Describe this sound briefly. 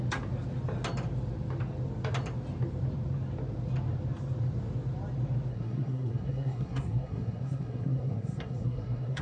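A boat's engine running at a steady cruise, a constant low drone heard on board, with water and wind noise and scattered small knocks.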